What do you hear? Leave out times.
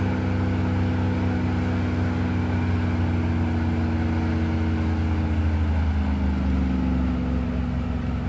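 Early Ford Bronco engine running at a low steady idle.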